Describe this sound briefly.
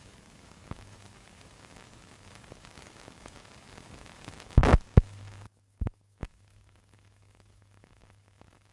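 Surface noise of an old film soundtrack with no programme sound on it.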